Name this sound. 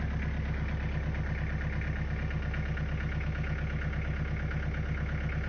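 tractor engine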